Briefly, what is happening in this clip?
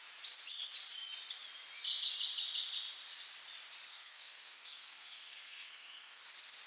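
Songbirds chirping and singing.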